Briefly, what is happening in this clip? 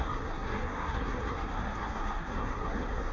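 Go-kart engine running at racing speed from an onboard camera, its pitch rising and falling gently, with heavy wind buffeting on the microphone.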